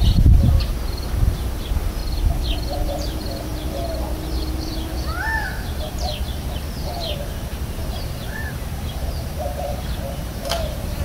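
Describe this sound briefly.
Several birds singing and calling by a river.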